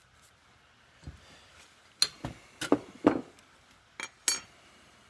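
A run of sharp metallic clinks and knocks, about eight over three seconds and loudest in the middle, from small hand tools and a steel ignition points plate being handled.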